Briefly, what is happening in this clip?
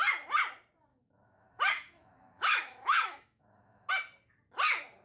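Shih Tzu and Pomeranian puppies barking at each other, short sharp barks in quick runs of two to five with brief pauses between.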